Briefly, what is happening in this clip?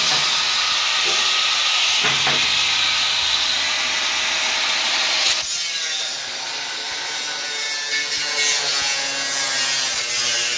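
A 4.5-inch angle grinder cutting into the sheet steel of a pickup door top, its motor whine rising and falling with load. It runs in several long cuts with short lulls between them.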